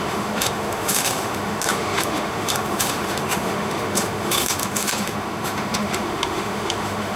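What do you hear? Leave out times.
A person biting and chewing Kentucky Fried Chicken, with many short crunches and wet clicks scattered throughout and a faint steady hum underneath.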